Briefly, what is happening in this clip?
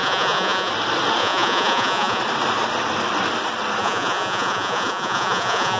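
Lionel postwar O-gauge toy trains running on tubular three-rail steel track: a steady, even noise of motors and wheels.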